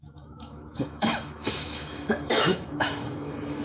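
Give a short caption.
A person coughing several times in short, sharp bursts.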